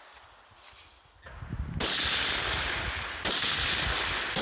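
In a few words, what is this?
rifle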